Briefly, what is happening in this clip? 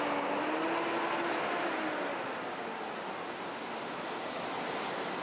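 Steady rush of distant city traffic.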